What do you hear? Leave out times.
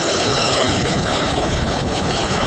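Jet engines of a Jet Airways Airbus A330-200 airliner on final approach with gear down.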